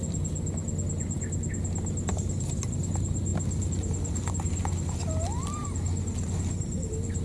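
Small clicks and rustles of dry grass and leaves as a baby monkey moves about in the undergrowth, over a steady low hum and a fast, even, high-pitched ticking. About five seconds in comes one short squeak that rises and then falls.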